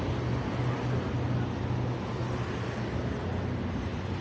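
A steady low engine hum over outdoor background noise, unchanging throughout.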